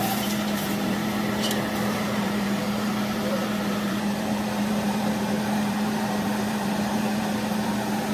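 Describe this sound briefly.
Metal tongs clacking against an aluminium wok now and then as pancit canton noodles are tossed.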